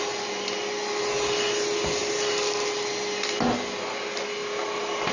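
Moolan cordless stick vacuum running steadily with an even motor tone as its floor head is pushed over carpet. Two sharp knocks cut through it, the louder a little past halfway, the other near the end.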